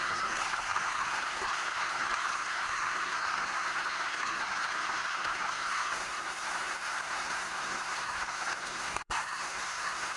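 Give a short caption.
Pot of blue swimmer crabs cooking in bubbling liquid.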